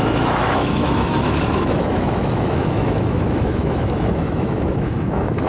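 Motorcycle engine running steadily while riding along, with road and wind noise on top.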